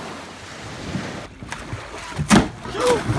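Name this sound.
splash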